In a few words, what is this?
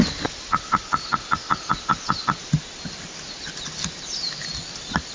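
hammer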